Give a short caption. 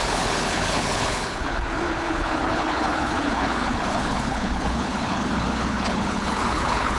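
Volkswagen CrossTouran driving on the road: steady engine and tyre noise with wind.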